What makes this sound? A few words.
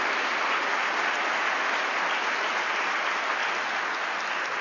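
audience applause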